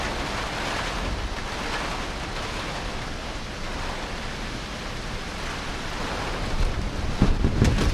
Chittaranjan Colony, Kolkata, West Bengal, India - Summer rain and storm
The mic is located on my rooftop under a tin shed. This is a typical stormy and rainy day in summer. Storm is quite common in summer. If the depression on Bay of Bengal is massive then it turns into cyclones. Every year this city face two to three cyclones, which are sometimes really massive and destructive.